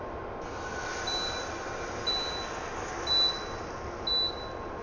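Crepe batter sizzling as it is poured into a hot oiled frying pan, starting under a second in. A portable induction burner then beeps, a short high beep about once a second, because the pan has been lifted off it.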